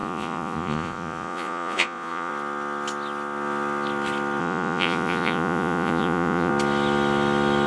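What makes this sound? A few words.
air compressor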